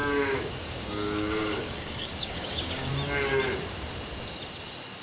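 Cattle mooing: three short calls about a second and a half apart, over a steady high hiss.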